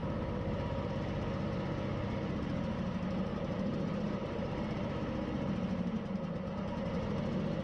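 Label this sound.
skid steer engine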